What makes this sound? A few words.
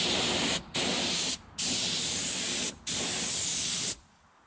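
paint spray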